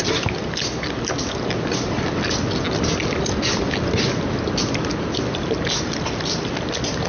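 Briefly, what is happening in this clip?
Close-miked eating sounds: a person chewing braised lechon pork and rice, with many wet mouth clicks and smacks.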